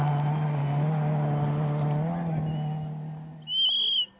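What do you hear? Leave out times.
Rally cars at speed on a gravel stage.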